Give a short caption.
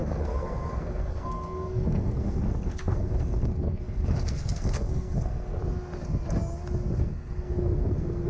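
Cat 306 excavator's diesel engine running under load with a shifting hydraulic whine as the bucket and thumb grab and crush brush, with repeated snaps of breaking branches and knocks.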